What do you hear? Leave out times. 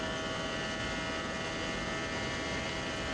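Airbus A320 jet engines heard from inside the cabin, spooling up.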